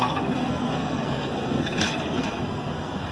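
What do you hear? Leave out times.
Diesel freight locomotives running as the train moves off, a low engine hum under wind noise on the microphone, fading slowly as it gets farther away.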